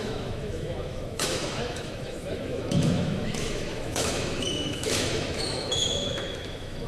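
Badminton rally: rackets strike the shuttlecock with sharp, echoing hits about every second and a half, five in all, the loudest about three and a half seconds in. Sneakers squeak on the court floor in short chirps in the second half.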